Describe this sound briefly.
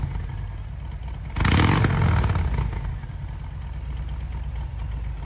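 2021 Harley-Davidson Low Rider S V-twin (Milwaukee-Eight 114) breathing through an S&S Race Only exhaust in Stage I trim, idling and being blipped on the throttle.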